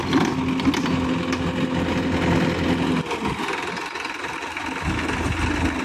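Sonalika tractor's diesel engine running while the tractor is stuck in deep mud. Its steady note breaks off a little past halfway and turns rougher and uneven.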